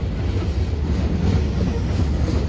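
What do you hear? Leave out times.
Loaded coal hopper cars rolling past.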